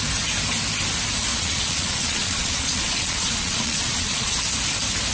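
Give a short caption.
Steady downpour of heavy rain falling on grass and open water.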